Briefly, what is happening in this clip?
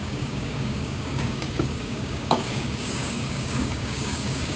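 Gas wok burner running with a steady rushing roar under a wok of boiling sauce.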